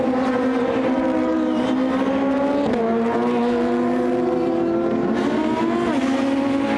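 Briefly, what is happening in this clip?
Several touring car engines running hard at high revs, overlapping. Their pitch dips sharply a few times.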